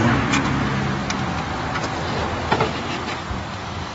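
A few faint, short clicks and light knocks of parts being handled in the engine bay, over a low steady hum.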